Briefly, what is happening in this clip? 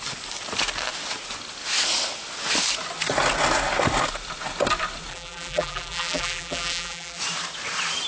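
Flat stones knocking and scraping against one another as they are stacked into a dry-stone wall. Sharp clacks come at irregular intervals, with shuffling and rustling between them.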